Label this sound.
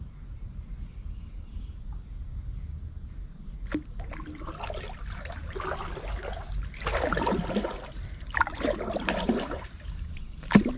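kayak paddle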